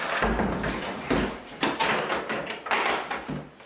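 Hard plastic Milwaukee M18 Fuel tool case being handled on a countertop: shifted, set down and its lid opened, with a series of knocks, taps and plastic clatter.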